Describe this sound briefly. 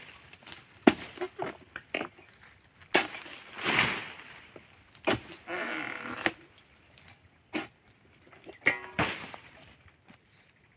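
Oil palm harvesting with a long-poled sickle.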